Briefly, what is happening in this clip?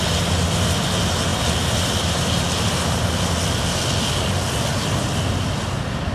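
Terex RH170 front shovel excavator working: a steady, droning engine note as it digs and swings.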